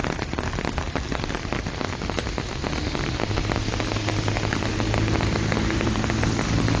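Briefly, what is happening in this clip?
Steady rain falling on a wet road and pavement, thick with close raindrop ticks.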